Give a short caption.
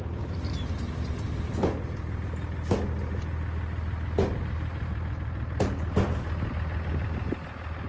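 Bulldozer's diesel engine running steadily under load.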